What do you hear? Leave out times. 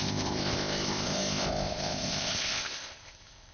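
Toro single-stage snow blower's small engine running in a muddy puddle.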